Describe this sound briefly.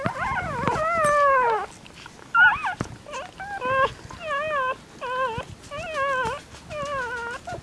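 Newborn puppies crying.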